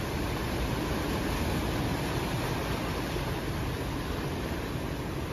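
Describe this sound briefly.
Ocean surf washing in over and around shoreline rocks: a steady, churning rush of water with no separate wave crashes standing out.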